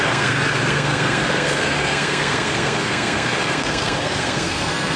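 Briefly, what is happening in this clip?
Outdoor background of indistinct voices and a steady wash of road traffic noise.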